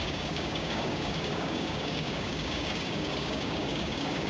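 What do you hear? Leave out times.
Homemade shaftless thresher running steadily, its wire-ring drum spinning with clumps of crop tumbling inside. It makes a loud, even, continuous machine noise with a low hum under it, never changing.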